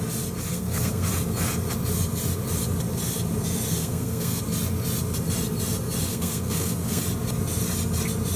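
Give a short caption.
Gravity-feed airbrush spraying paint in many short hissing bursts.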